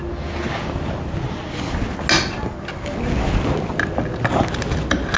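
Hand-held tile cutter's wheel scoring a line across a vitrified tile, guided along a wooden straightedge: a quiet scraping rasp with small clicks, and one sharp click about one and a half seconds in.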